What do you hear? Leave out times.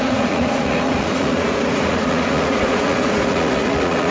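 Heavy diesel tractor-trailer engines working hard on a steep climb.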